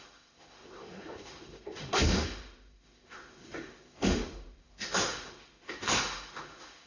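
Four heavy thumps with short ringing tails, the first about one and a half seconds in and the loudest, the others following at intervals of about a second, with fainter knocks between them.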